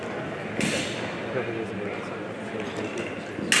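Murmur of voices in a large hall, with a sharp clack about a second in and a louder one near the end.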